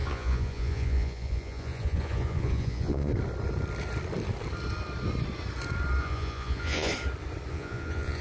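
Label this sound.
wheel loader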